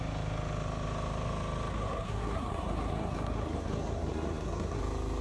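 Engine on a decorated parade float running steadily, loud and close, with an even unbroken drone.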